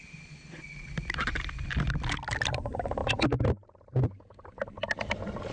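Water splashing and sloshing right against a camera held at the surface of a hot spring pool, with many sharp splash clicks. About three and a half seconds in, the sound suddenly goes dull as the camera is dunked under water, leaving muffled underwater thumps and bubbling.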